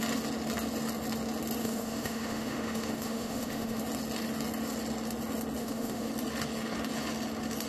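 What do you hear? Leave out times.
Stick (arc) welding.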